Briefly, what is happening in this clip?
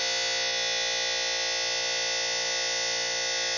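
Abrasive cut-off disc spinning at high speed and grinding through the metal gates of a tree of femoral implant castings, cutting them free.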